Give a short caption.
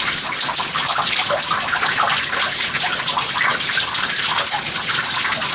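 Water dripping in a cave: many quick drops falling over a steady trickle of running water.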